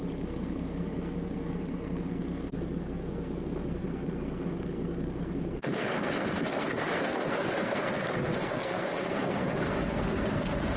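A Toyota LandCruiser 60 Series four-wheel drive on the move. For about six seconds there is a steady engine drone. Then the sound cuts suddenly to a louder rushing rumble of tyres on a rough gravel track, with air noise at the open side window.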